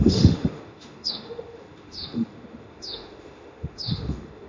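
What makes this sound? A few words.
bird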